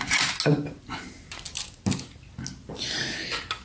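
A few light clicks and small knocks of a die-cast model pickup truck being handled, with faint rustling between them.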